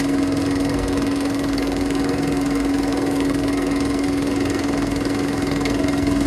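Steady electrical-sounding hum at one pitch, with a few overtones and faint hiss: the background noise of an old-style archival audio recording.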